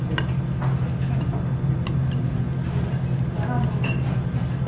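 Metal chopsticks clicking and scraping against a ceramic bowl as noodles are mixed, in scattered light taps over a steady low hum.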